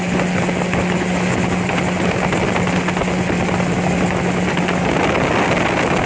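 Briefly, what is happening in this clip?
Gyrocopter in flight: the steady drone of its engine and propeller, mixed with wind rush.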